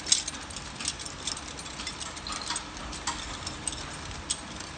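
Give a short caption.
Irregular metallic clicks and clanks of hand tools working on the fittings of a steel level-crossing alarm post, over a steady low engine hum.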